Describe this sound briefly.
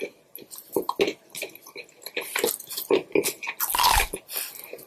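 Close-miked eating sounds: irregular chewing and crunching of Chinese takeout food (fried chicken pieces, broccoli, noodles), with clicks of wooden chopsticks on the wooden board.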